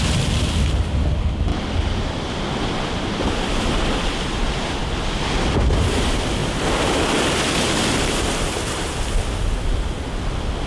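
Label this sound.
ocean waves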